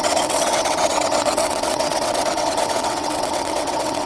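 Bench grinder running steadily while the edge of a thin metal disc is held to its wheel to take off burrs, a constant whirring grind.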